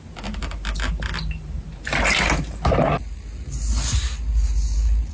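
Liquid being poured or sloshed in a container, with a few light clicks and knocks as the container is handled.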